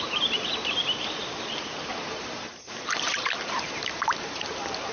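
Light water splashes and trickling at the surface around a wader fishing with a long pole, starting about three seconds in as the pole is lifted, after a stretch of faint outdoor background with thin high chirps.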